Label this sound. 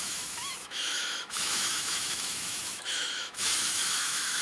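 blowing air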